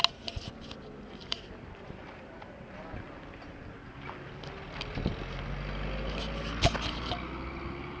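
A vehicle's engine approaching and passing on the road, growing louder to a peak about five and a half to six and a half seconds in and then fading, with a few sharp clicks along the way.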